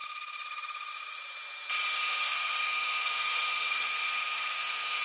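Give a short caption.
CNC spindle and end mill cutting aluminium along a trochoidal toolpath.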